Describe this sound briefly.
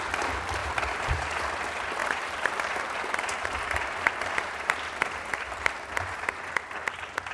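Audience applauding.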